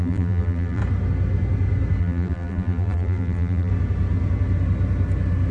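Steady low drone of a fishing trawler's running machinery, with a faint steady high whine above it.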